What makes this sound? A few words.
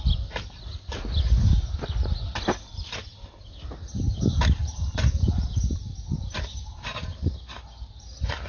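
hoe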